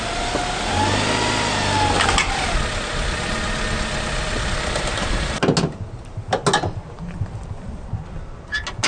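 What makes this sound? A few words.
car engine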